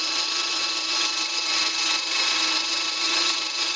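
Drill driver running steadily at one pitch as a 6.5 mm arrowhead-tip multi-purpose drill bit bores through a steel square tube, the bit cutting hot enough to smoke.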